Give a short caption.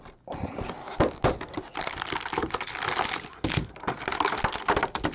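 Cardboard card box being opened by hand and its plastic-wrapped packs lifted out: irregular crinkling and crackling with sharp little snaps and taps.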